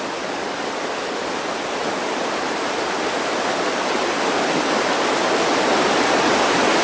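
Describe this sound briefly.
A steady rushing noise, spread evenly from low to high, grows gradually and evenly louder into a loud wash.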